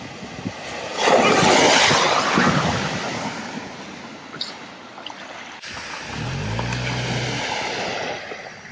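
A vehicle driving through deep floodwater: a loud rush of splashing water about a second in, then a vehicle's engine running, its pitch rising and falling, in two stretches near the end.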